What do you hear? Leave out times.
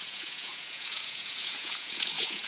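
Water jetting from a garden hose and splashing on concrete: a steady hiss broken by many small irregular splashes as a dog bites and laps at the stream.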